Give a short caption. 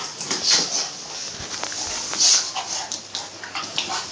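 Two dogs, a flat-coated retriever and a basenji, play-fighting with open mouths (bitey-face).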